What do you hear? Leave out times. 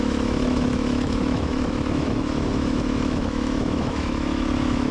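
Beta 350 RR dirt bike's single-cylinder four-stroke engine running steadily under way.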